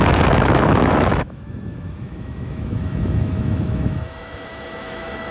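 Air blowing out of a 12 V DC air conditioner's supply duct rushing across the microphone, loud and steady, cutting off suddenly a little under one and a half seconds in. Quieter rushing air then swells and drops away about four seconds in, over a faint steady whine.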